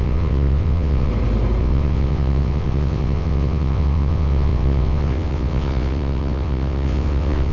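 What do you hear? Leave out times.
Scania OmniCity single-deck bus heard from inside the passenger saloon while driving. The engine's low drone shifts pitch in steps several times, and there is steady road noise underneath.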